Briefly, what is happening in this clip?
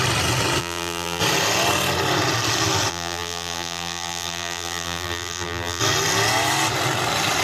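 Several demolition derby cars' engines revving and running at once, rising and falling in pitch over and over, with a dense wash of background noise underneath.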